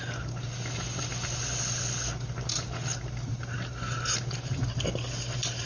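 A utensil clicking against a pan of creamy pasta as a bite is lifted out and eaten, with a sharp click about five and a half seconds in. Under it, a soft hiss of the sauce simmering in the pan and a steady low hum.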